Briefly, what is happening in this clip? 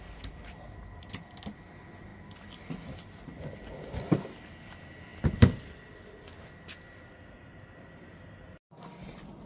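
Small metal clicks and handling noises from a rotisserie spit's fork clamp and tie wire as a whole lamb is fastened onto the spit.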